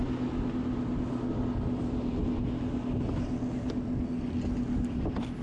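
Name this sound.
boat motor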